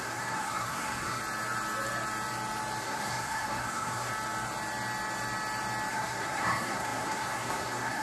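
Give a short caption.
Steady electric hum with several fixed tones.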